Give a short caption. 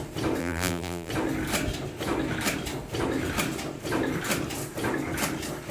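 Bolt-making factory machinery running.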